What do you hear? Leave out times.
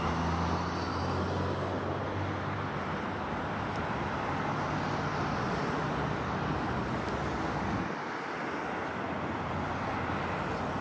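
Steady roar of busy highway traffic.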